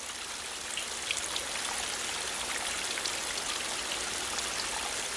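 Steady rain falling, an even hiss with scattered patter of drops, growing slightly louder about a second in.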